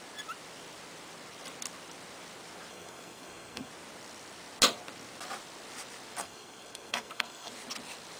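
Small metal clicks and ticks of hand tools, pliers and a hex key, working the machine screws that hold a teletype main-shaft ball bearing, with one sharper click a little past halfway.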